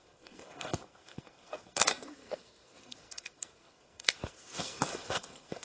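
Handling noise from a microphone being passed over and fitted: irregular rustles, scrapes and sharp clicks, with a louder scrape about one and a half seconds in and a cluster of knocks later on.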